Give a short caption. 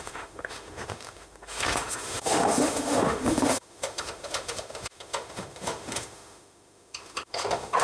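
Packaging being handled: plastic and bubble wrap crinkling and cardboard box rustling in two main bursts, with smaller handling knocks between.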